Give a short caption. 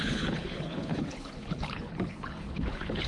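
Kayak on calm river water: small irregular slaps and taps of water against the hull, over a low wind rumble on the microphone.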